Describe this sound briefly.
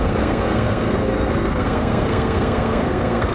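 ATV engine running steadily at road speed, heard from the rider's seat.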